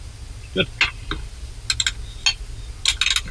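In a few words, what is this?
wrench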